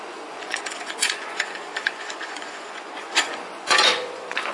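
Scattered small metallic clicks and knocks as a bicycle's front wheel is worked out of the fork dropouts. They end in a louder metal clatter about four seconds in, with a brief ring as the hub drops free.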